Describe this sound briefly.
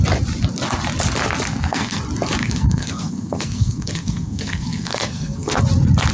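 Footsteps walking over debris and dry dirt ground, with scattered sharp ticks and irregular low thumps as the feet land.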